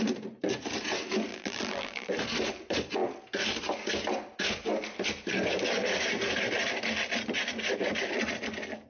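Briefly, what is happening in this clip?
Built-up frost and ice being scraped by hand off the inside walls of a chest freezer with a plastic scraper, in quick repeated scraping strokes.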